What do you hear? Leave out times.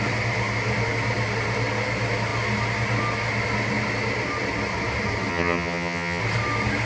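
Monoprice 3D printer running mid-print: a steady hum from its fans and motors, with a few short high whines as the print head moves.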